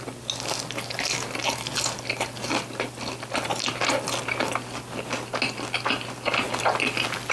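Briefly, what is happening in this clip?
Chewing and crunching bites of glazed Korean fried chicken (dakgangjeong).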